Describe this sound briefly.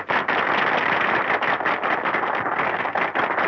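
Audience applauding, a dense, steady clatter of clapping, heard through a 1930s film soundtrack.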